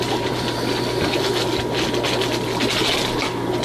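A small plastic sample bag that was stapled shut, crinkled and torn open by hand: continuous rustling and crinkling with many small clicks, over a steady low hum.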